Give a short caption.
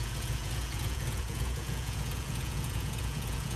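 358 small-block Chevy V8 idling steadily with a strong low rumble.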